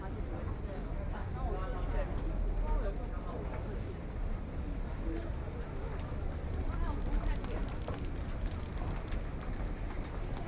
中正區黎明里, Taipei City - soundwalk
Starting from MRT station platform, Went outside the station
Binaural recordings, Sony PCM D100 + Soundman OKM II